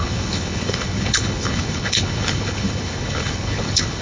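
A man quietly chewing a peeled segment of Palestinian sweet lime, with three short crisp clicks.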